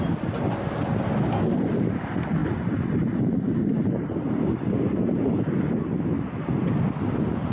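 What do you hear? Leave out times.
Diesel-electric passenger locomotive, a Siemens Charger SC-44, sounding its multi-note air horn as it approaches.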